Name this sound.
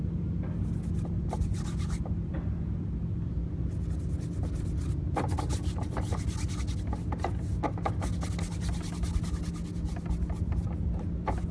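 paintbrush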